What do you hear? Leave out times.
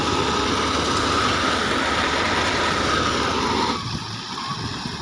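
Tractor-driven thresher running steadily while threshing dry berseem: a constant machine drone over the tractor's engine.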